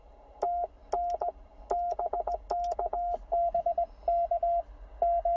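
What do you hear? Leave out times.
Morse code (CW) from an HF ham transceiver's speaker: a single tone of about 700 Hz keyed on and off in dots and dashes.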